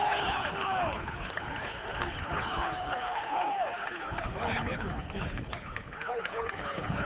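Several voices shouting and cheering at a goal, calls overlapping, with a few sharp knocks in among them. Louder at the start, it dies down in the middle and picks up again near the end.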